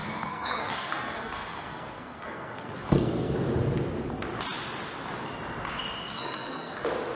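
Table tennis ball being hit back and forth with paddles and bouncing on the table, a string of short, sharp pings. There is a pause in the middle with a single loud thud about three seconds in, and the pings start again near the end as a new rally begins.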